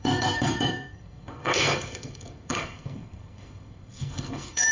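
Metal kitchen utensils clattering against a ceramic bowl and a wooden cutting board as a lemon is cut with a knife: a quick cluster of clinks at the start, some ringing briefly, then a few single sharp knocks.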